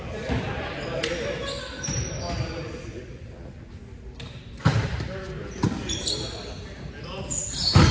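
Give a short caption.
Indoor volleyball game in an echoing gymnasium: a ball is struck and bounced with sharp smacks, including a run of about six evenly spaced bounces on the hardwood floor near the two-thirds mark. Players call out, and sneakers give short high squeaks on the court.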